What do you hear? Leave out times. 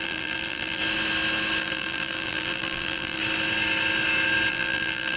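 Electric door-opener motor, run through an H-bridge controller, pulling a plywood chicken-coop door up its track on a cord.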